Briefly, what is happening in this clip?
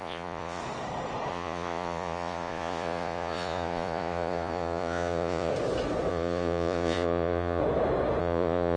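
Jet airliner landing.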